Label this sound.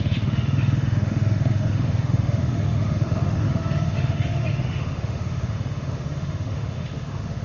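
vehicle engine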